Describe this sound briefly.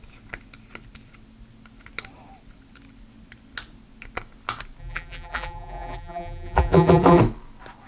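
Small clicks, taps and scrapes of a Phillips screwdriver working a screw out of the bottom of a fingerprint padlock's metal-and-plastic body.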